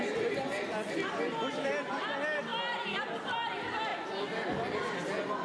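Chatter of several overlapping voices, spectators and coaches talking and calling out at once around a wrestling mat, with no single voice standing clear and no break.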